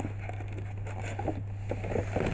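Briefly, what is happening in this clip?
Hands handling a model railway box and its contents: scattered small clicks, scrapes and rustles of cardboard and packaging, over a steady low hum.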